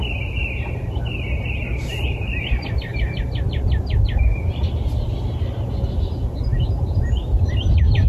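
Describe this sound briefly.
Birds singing: a few chirps.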